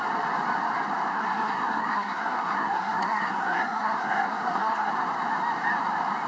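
A massed flock of snow geese calling all at once: a dense, steady din of countless overlapping honks with no let-up.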